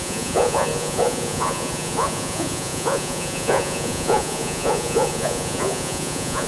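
A dog barking faintly: a string of short barks, about two a second, starting about half a second in and stopping just before the end.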